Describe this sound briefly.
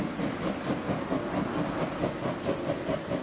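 Narrow-gauge steam locomotive 99 4011-5 pulling away with its train, its exhaust beating in a fast, even rhythm as it passes close by.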